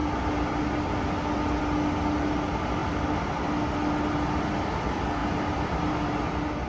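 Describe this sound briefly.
Engine running steadily at idle, a constant hum over a low rumbling noise.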